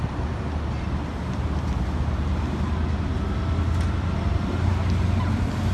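LNER passenger train moving slowly past along the platform, giving a steady low rumble and hum with a faint whine above it. The rumble grows a little louder near the end.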